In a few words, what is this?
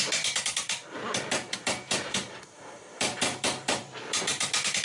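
gas torch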